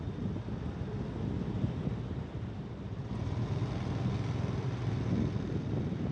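Wind buffeting the phone's microphone, a steady low rumble with irregular flutter, getting a little brighter about three seconds in.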